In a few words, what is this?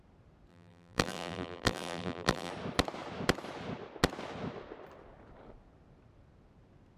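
gunshot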